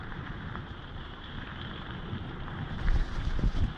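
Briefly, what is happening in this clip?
Mountain bike rolling fast downhill on a gravel track: tyres crunching over stones, the bike rattling over bumps, and wind buffeting the microphone.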